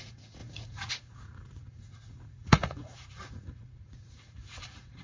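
Hand spinning a new Wix oil filter onto its threaded mount on the engine: faint scraping and rubbing of skin on the metal canister, with one sharp knock a little under three seconds in.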